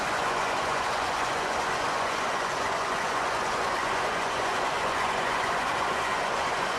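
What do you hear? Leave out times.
Fortschritt E303 self-propelled mower running under load while cutting hay, heard from inside its cab: a steady, loud din of engine and mowing header.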